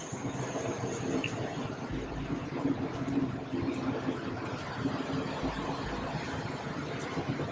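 Steady, fairly quiet room noise: an even hiss with a faint low hum and a few brief low rumbles.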